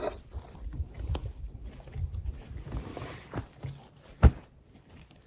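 Footsteps on a forest floor of moss, needles and dry twigs, with scattered soft crackles and one sharp crack about two-thirds of the way through.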